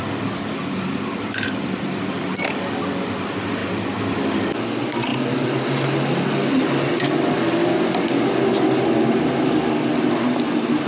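Steady mechanical hum that grows a little louder about halfway through, with a few sharp light clicks, about one a second, early on and a single click near the middle.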